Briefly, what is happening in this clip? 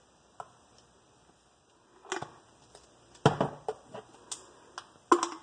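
Plastic acrylic paint bottles being handled and set down on a table: a couple of light clicks.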